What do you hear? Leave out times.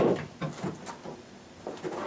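Power drill driving 1-inch screws into a wooden cabinet frame.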